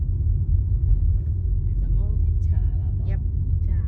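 Steady low rumble of a car driving slowly on a paved road, heard from inside the cabin. Brief bits of voice come in over it in the second half.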